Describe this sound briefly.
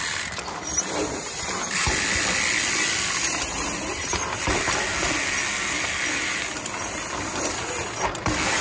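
Trials bikes hopping and rolling on concrete: scattered sharp knocks from tyre landings over a steady hiss.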